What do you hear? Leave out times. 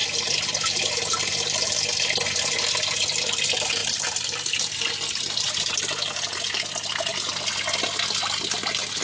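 Water running steadily from a pipe into a fish tank, a continuous splashing trickle, over a low steady hum.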